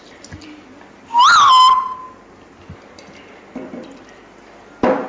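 A short whistle about one and a half seconds in: the pitch swoops up, dips, then holds one note for about half a second before fading.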